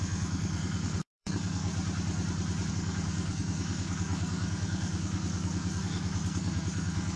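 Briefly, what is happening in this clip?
A small engine idling steadily with a fast, even low pulse.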